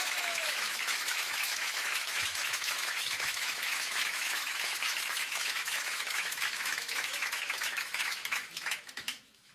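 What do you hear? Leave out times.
Audience applauding steadily.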